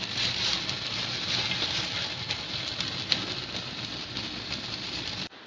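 Water at a rolling boil in a steel pot on a gas burner, cooking a block of instant noodles: a steady bubbling and crackling that cuts off suddenly near the end.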